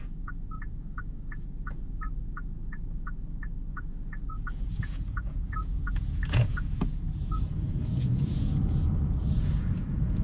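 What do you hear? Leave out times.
Inside the cabin of a Kia K8 with the 2.5-litre four-cylinder.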